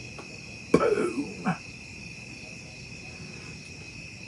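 Crickets chirping steadily in the background. About a second in, a man makes a short vocal sound in three quick pieces, each falling in pitch.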